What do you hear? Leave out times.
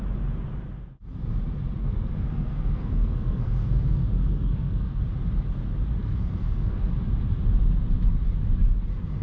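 Steady low road and tyre rumble of a Tesla Model 3 electric car on the move, heard inside the cabin.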